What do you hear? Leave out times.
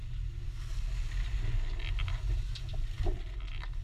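Small fishing boat under way in a rough sea: a deep, steady rumble from the engine.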